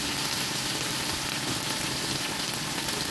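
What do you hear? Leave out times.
Chicken thighs sizzling as they sear in a hot ridged grill pan, a steady high hiss of frying.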